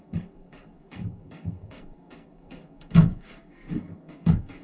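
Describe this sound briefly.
A metal punch tool tapping and scraping against a shower valve handle and its trim: scattered irregular clicks and knocks, as the handle is probed for a way to pry it off.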